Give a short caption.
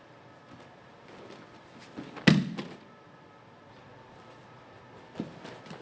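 A few dull thuds from karate partners drilling techniques.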